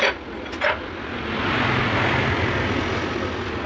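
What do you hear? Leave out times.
Steel parts of a universal joint clinking and knocking as the cross and its bearing caps are handled against a cast steel yoke on a metal sheet: a string of sharp metallic clinks, some with a brief ring.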